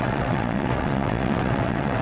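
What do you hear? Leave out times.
Steady mechanical rumble and hum of running plant-room machinery around a large air-conditioning unit, even in level throughout, with a few faint clicks.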